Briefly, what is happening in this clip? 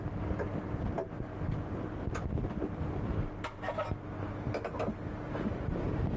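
Light metal clinks and taps as a 19 mm four-flute end mill is fitted and tightened in the spindle collet of a CNC-converted Sieg X2 mini mill, over a steady low machine hum.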